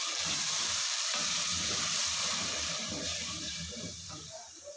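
Water just poured into a pot of hot oil-fried dal and masala, hissing loudly and slowly dying away over a few seconds.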